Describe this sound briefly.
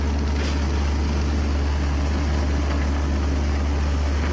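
Diesel engines of Kobelco hydraulic excavators running steadily while digging rock, a constant low drone with a few faint knocks.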